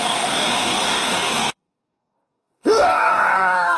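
Television static hiss that cuts off abruptly a little under two seconds in. After a second of silence, a man's voice lets out a long, drawn-out groan.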